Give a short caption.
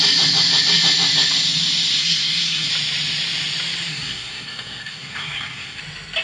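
Sound module of a model Saxon IV K narrow-gauge steam locomotive (99 1599-2) playing rapid chuffing with steam hiss over a low hum as the running model passes by, fading away as it goes.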